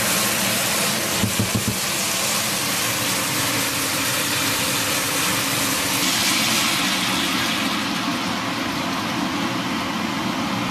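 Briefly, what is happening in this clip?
Diced chicken breast sizzling as it fries in a nonstick pan, stirred now and then with a plastic spatula.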